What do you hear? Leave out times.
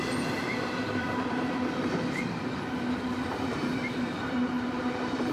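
Double-stack intermodal freight train rolling steadily past: continuous rolling noise and wheel clatter from the passing well cars, with a steady hum running through it.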